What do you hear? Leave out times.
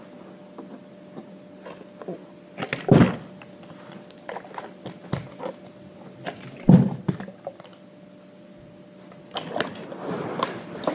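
Small, partly filled plastic water bottles being flipped and landing on a carpeted floor: about six separate thuds spread out, each with a short slosh of water.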